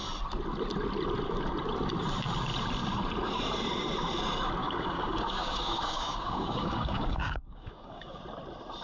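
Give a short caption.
Scuba regulator breathing underwater.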